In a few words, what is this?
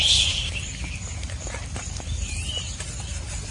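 knife scraping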